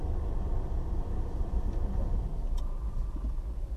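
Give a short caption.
Steady low rumble of a car's engine and road noise heard from inside the cabin as the car moves slowly in dense traffic.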